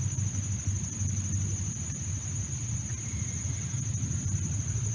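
A steady, high-pitched chorus of crickets trilling without a break, over a faint low rumble.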